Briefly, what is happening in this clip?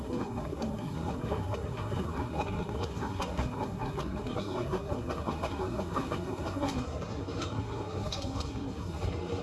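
Kerr Stuart Wren 0-4-0 saddle-tank steam locomotive running on narrow-gauge track, a steady clatter of its motion and wheels over the rails.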